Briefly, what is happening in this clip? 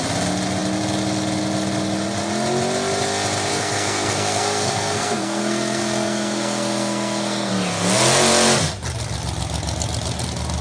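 Drag-racing Chevrolet S-10 pickup engines.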